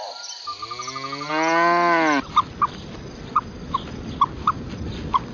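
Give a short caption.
Cattle mooing.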